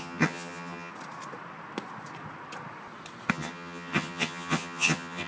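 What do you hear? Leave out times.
Basketball dribbled on an outdoor hard court.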